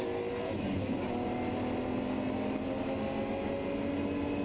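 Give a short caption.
BMW E36 M3's 3.0-litre straight-six, heard from inside the cabin while being driven hard on track. It revs up through the gears.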